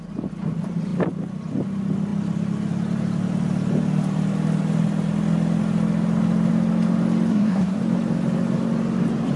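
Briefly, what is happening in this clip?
Wind buffeting the microphone in gusts.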